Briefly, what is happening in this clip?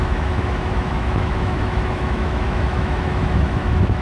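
Road traffic: cars passing on a busy city street, with wind buffeting the phone's microphone.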